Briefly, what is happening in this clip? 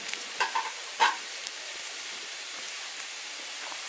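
Coconut, onion and curry leaves fried in oil sizzling in a hot metal wok.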